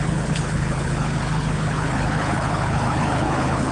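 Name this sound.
car engine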